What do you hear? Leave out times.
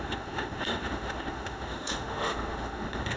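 Eating sounds: fingers picking apart crisp-skinned fried tilapia and rice, with chewing, as a steady stream of small irregular clicks and crackles.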